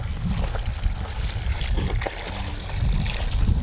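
Water poured in a steady stream onto a basin of ice cubes, splashing and trickling down among the ice.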